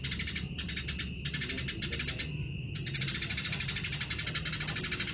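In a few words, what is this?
sparrow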